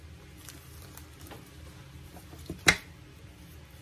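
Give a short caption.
Soft, quiet squishing and rustling of gloved hands spreading and rolling a cooked cabbage leaf around its filling on a plate.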